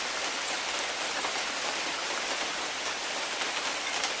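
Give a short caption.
Steady rain falling on jungle foliage: an even hiss with scattered sharper drop taps on the leaves.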